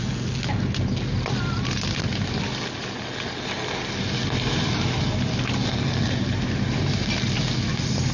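Whole catfish grilling over a charcoal fire: the coals crackle with scattered sharp pops and snaps, over a steady low hum.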